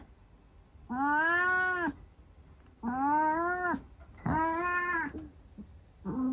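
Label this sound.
cat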